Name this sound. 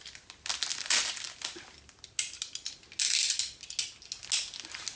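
packaging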